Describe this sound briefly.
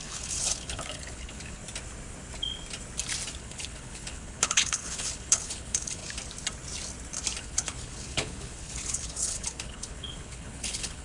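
Washed white rice tipped and scooped by hand from a stainless steel bowl into a pot of water: irregular splashes and small sharp clicks of grains and fingers against the metal bowl.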